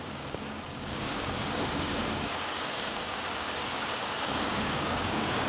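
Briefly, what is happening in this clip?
Heavy rain beating on a vehicle's roof and windscreen, heard from inside the cabin.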